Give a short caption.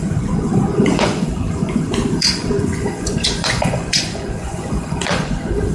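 Scattered sharp clicks and taps, about ten in all, from small tools and wires being handled, over a steady low background hum.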